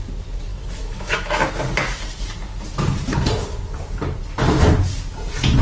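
Several separate knocks and bumps of things being handled, with the heaviest thumps about five seconds in and near the end.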